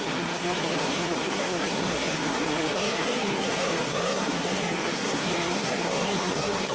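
Yanmar 82 rice combine harvester's diesel engine running steadily with a constant hum as the tracked machine labours through deep, sticky paddy mud.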